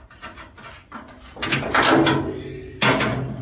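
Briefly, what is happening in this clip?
Sharp clicks and metallic knocks from hands working on a straw reaper's steel flail drum and its clamps.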